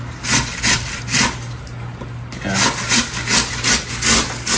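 A raw onion being grated on a stainless steel box grater: repeated rasping strokes, about two or three a second, with a short pause a little before the middle.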